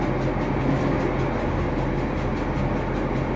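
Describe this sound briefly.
Irish Rail 2600 class diesel railcar under way, heard through an open window: the underfloor diesel engine, wheels on rail and rushing air.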